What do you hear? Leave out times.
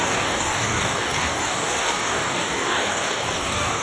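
Rainstorm: steady rain falling on leafy trees and grass, an even hiss without breaks or thunder.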